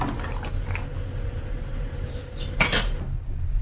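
Pot of macaroni boiling on a gas stove, a low steady rumble, while a plastic ladle stirs in the aluminium pot. A single sharp knock comes about three seconds in.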